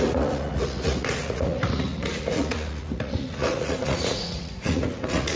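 Utility knife blade being drawn through thick corrugated cardboard: irregular scratchy scrapes and small clicks as the cut goes down the flap.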